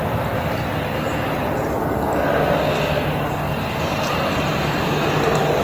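Steady low rumble of distant engine noise that slowly swells and fades, with no goose calls.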